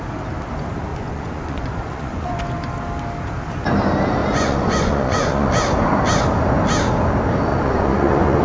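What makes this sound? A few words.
crow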